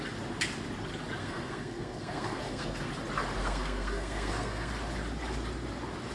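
Steady low rumble of the cooking burners under the wok and rice pot, swelling for a couple of seconds midway, with a metal utensil clinking on a pot about half a second in.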